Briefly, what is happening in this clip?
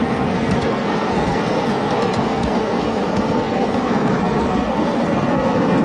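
A miniature railway train running along the track behind a scale Class 31 diesel locomotive.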